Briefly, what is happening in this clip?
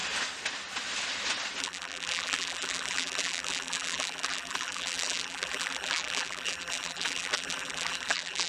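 Freight train of tank wagons rolling by over the rails, a steady clatter and rumble of wheels over rail joints.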